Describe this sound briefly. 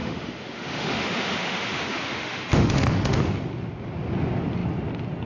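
Fireworks display: aerial shells bursting with many sharp bangs and stretches of dense crackling.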